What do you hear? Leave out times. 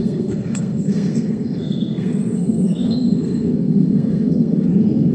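Small birds chirping in short high notes over a steady low rushing noise that grows gradually louder.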